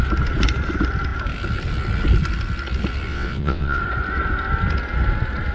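Mountain bike rolling over a rough dirt trail: a steady low rumble of tyres and wind on the microphone, with scattered knocks and rattles from the bike over bumps. A thin steady high whine runs under it, breaking off briefly about three and a half seconds in.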